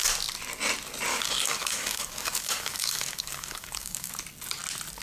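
Plastic snack wrapper crinkling in the hands: a louder crackle at the start, then scattered soft crackles.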